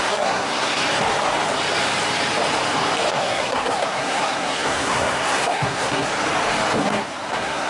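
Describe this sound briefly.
Henry tub vacuum cleaner running steadily, with plastic Play-Doh tubs knocking and clattering against the floor nozzle and each other as it pushes through them.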